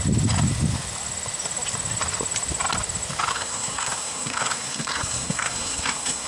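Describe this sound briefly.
A horse galloping on grass.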